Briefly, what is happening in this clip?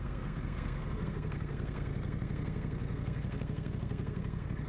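Motorcycle engine, most likely the rider's own KTM 890 Adventure R parallel twin, running at low, steady revs with an even firing beat as the bike rolls slowly.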